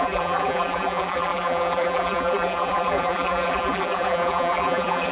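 Pump running steadily, drawing water out of a gas water heater's tank with the cold supply closed; an even whirring hiss with a faint hum.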